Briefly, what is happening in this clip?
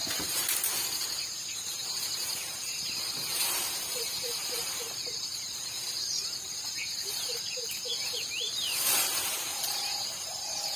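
Steady high insect drone.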